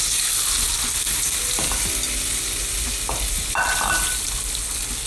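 A silicone spatula scrapes and spoons paneer masala out of a hot wok into a ceramic bowl over a faint sizzle. There are a few soft knocks, and two sharp clinks with a brief ring, one about three and a half seconds in (the loudest sound) and one near the end.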